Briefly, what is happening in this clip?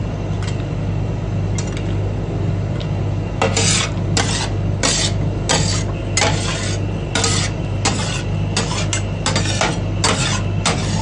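Metal spatulas scraping and clinking on a stainless-steel rolled-ice-cream cold plate as the freezing cream mix is spread and scraped up, in many short strikes that come thickest in two busy spells. A steady low hum runs underneath.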